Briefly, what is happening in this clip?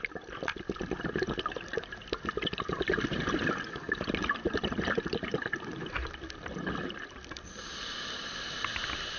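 Underwater sound of a scuba diver breathing through a regulator.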